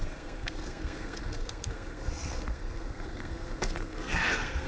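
Wind buffeting an action camera's microphone while riding a mountain bike, over steady tyre rumble. A few sharp clicks from the bike come through, and there is a short breathy hiss about four seconds in.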